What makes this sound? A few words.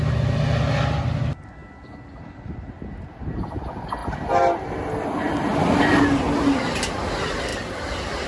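passenger train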